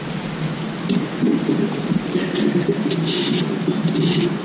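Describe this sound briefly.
Strip of 1200-grit wet-and-dry abrasive paper worked around an oiled main journal of a Rover 3.5 litre V8 crankshaft.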